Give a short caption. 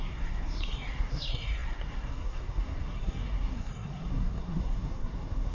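Outdoor ambience.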